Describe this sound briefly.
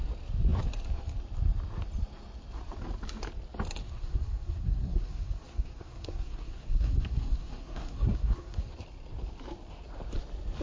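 Mountain bike riding fast down a rough dirt trail: a constant low rumble from the tyres and frame over the bumpy ground, broken by many sharp knocks and rattles as it hits roots and rocks.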